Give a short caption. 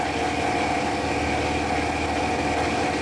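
Clarke mill drill running at 2100 RPM, its two-flute end mill cutting a slot in aluminium: a steady machine sound of motor, spindle and cut.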